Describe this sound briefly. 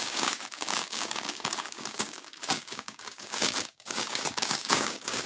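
Clear plastic packaging crinkling and rustling as a bag of diamond-painting drill packets is handled and lifted.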